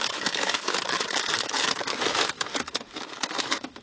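A crinkly plastic snack bag of Cheez-It Puff'd crackers being pulled open and handled, with dense crackling for the first couple of seconds that then thins out and fades.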